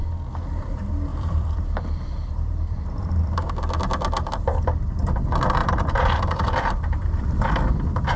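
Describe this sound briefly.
Anchor chain scraping and clattering in irregular strokes as it is hauled up by hand over the boat's bow, over a steady low rumble.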